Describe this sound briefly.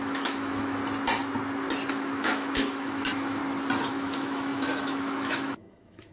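A metal spatula clacks and scrapes against a non-stick kadai while stir-frying a filling, about a dozen sharp knocks, over the steady hum and hiss of an induction cooktop.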